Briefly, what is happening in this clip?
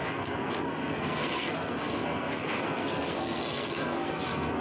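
Construction-site machinery engine running steadily during a concrete slab pour.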